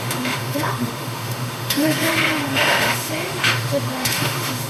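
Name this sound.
stir-frying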